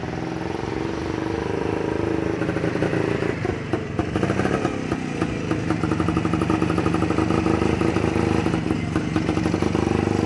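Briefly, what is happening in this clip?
Restored 1974 Rajdoot (WFM-type) motorcycle's two-stroke single-cylinder engine running as the bike rides slowly along.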